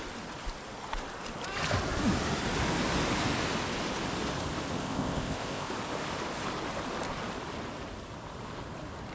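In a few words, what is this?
ocean waves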